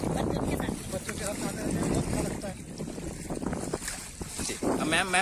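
Wind buffeting the microphone over the rush of floodwater, with people's voices in the background. A person speaks briefly about four and a half seconds in.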